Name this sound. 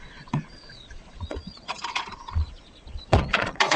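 van hardware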